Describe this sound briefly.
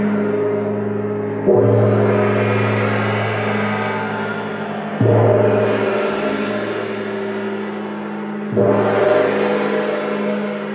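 Large gongs being struck with mallets: a dense, sustained drone of low tones.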